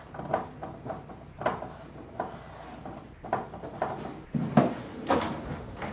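Pencil strokes scratching on paper while sketching, short and irregular, with a few heavier strokes in the second half.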